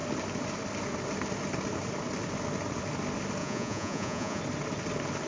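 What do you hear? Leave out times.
A steady engine-like drone running without change, an even noise with a constant low hum in it.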